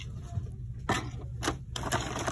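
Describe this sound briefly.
Intermittent rustling and handling noise in three bursts, with a few sharp clicks, over a low steady hum.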